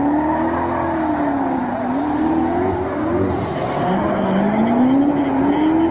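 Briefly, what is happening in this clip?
Two drift cars sliding in tandem, their engines revving up and down over and over as the drivers work the throttle, with tyres skidding and squealing throughout.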